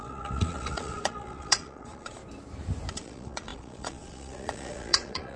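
Irregular sharp metallic clicks and clinks of hand tools on the fuel injection pump fittings of a JCB 444 diesel engine as the pump is unbolted.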